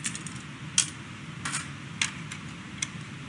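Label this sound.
metal utensils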